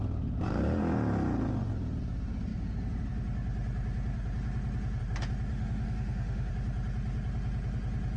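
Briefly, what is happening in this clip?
Harley-Davidson Tri-Glide's Milwaukee-Eight 114 V-twin running through newly fitted slip-on mufflers with 2.5" louvered baffles. It is idling with several throttle blips.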